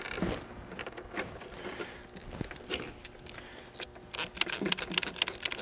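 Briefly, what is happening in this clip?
Nylon zip ties and cable handled against a hard plastic box: light rustling and scattered clicks.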